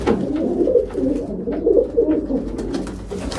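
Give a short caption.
Domestic pigeons cooing, several low wavering coos overlapping without a break, with a few short sharp knocks among them.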